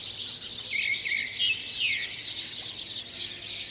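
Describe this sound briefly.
Birds chirping in a dense, steady high chorus.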